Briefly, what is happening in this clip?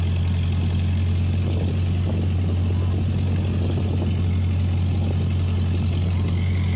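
A boat engine running steadily, giving a deep, even drone.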